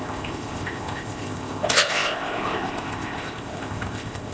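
Tomato sauce with sliced sausage simmering in a metal pan while a silicone spatula stirs it, scraping the pan, with a sharper scrape about two seconds in.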